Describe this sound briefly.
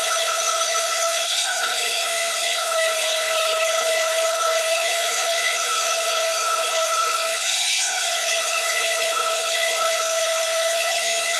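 Electric random orbital sander running on wood, smoothing a glued-in inlay flush. It is a steady high whine whose pitch rises briefly several times.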